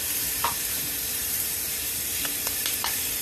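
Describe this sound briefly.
Hamburger patty sizzling steadily in a hot cast-iron skillet.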